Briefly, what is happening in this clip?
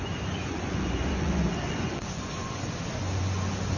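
Heavy rain and road traffic on a flooded street: a steady wash of rain and water noise with vehicle engines running underneath.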